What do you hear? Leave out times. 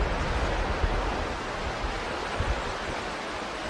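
Ocean surf breaking and washing up a beach: a steady hiss of waves with a low rumble underneath, swelling and easing slightly.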